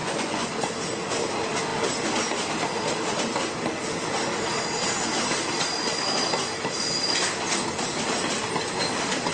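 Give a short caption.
Passenger coaches rolling past close by: a steady rumble of steel wheels on rails with a rapid clickety-clack of wheels over the rail joints.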